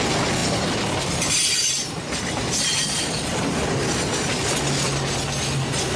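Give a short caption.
Hopper wagons of a 900 mm narrow-gauge limestone train rolling past, their wheels clicking over the rail joints.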